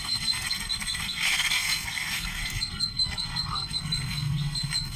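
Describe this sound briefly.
Hands crumbling, rubbing and sifting dry dusty powder in a plastic bowl, giving soft rough crunches in an uneven rhythm. Behind it a bird chirps in a fast, steady, high-pitched trill.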